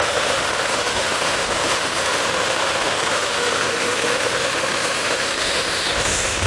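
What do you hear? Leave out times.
Whole chicken sizzling loudly in a foil-lined cast-iron Dutch oven over a fire: a dense, steady hiss of spitting fat and juices with faint pops, and a few soft knocks as tongs turn the bird.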